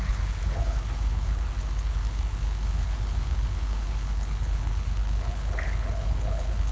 ICE station, Limburg an der Lahn, Deutschland - high voltage line
crackling high voltage power line near Limburg ICE train station
(Sony PCM D50, DPA4060)
Limburg, Germany, 29 October 2014, ~12:00